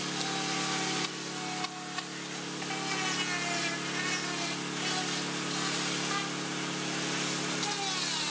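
Paint Shaver Pro stripping paint from wooden clapboard siding, its tungsten carbide cutter head shaving through the old paint while its HEPA dust-extraction vacuum runs. The sound is a steady motor hum, with a whine above it that rises and falls in pitch.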